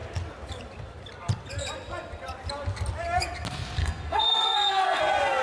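Volleyball rally in an arena: a few sharp strikes of the ball and low thuds, with voices in the hall. About four seconds in, the point ends with a sudden loud, long shout that falls in pitch, with a steady high whistle-like tone over its start.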